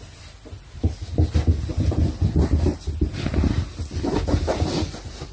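Two miniature dachshund puppies scuffling and tugging over a cloth toy on carpet: faint, irregular soft thumps and rustles, with short pauses near the start and near the end.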